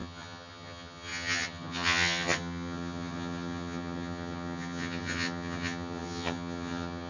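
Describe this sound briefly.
Scattered metal clicks and clanks of a hydraulic floor jack being worked under a car, over a low steady hum.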